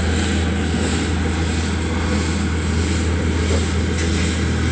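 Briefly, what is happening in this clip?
A steady low machine hum that holds an even level throughout.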